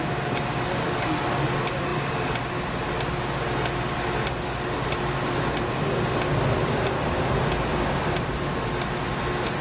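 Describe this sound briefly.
Pneumatic wire-rope lubricator in operation, with the steel wire rope running through its grease housing: a steady mechanical hum with several held tones and a continuous fine ticking.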